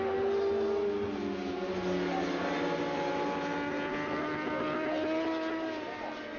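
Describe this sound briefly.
Several 1000 cc four-cylinder superbike engines running hard on the circuit, their notes overlapping and rising and falling in pitch as the bikes accelerate, slow and pass.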